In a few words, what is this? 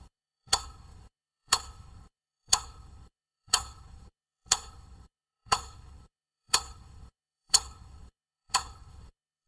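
clock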